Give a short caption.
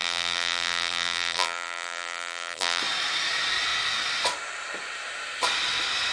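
Breathing through an anesthesia machine's tube and corrugated breathing hose.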